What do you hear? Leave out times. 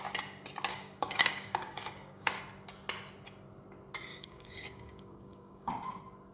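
A steel spoon scraping and knocking against a stainless-steel mixer-grinder jar, making irregular metallic clinks and scrapes as a ground paste is scraped out into a clay pot.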